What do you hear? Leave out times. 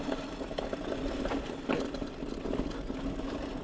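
Trek Marlin 6 hardtail mountain bike riding a dirt singletrack: tyres rolling, and the chain and frame rattling over bumps, over a steady mechanical whir.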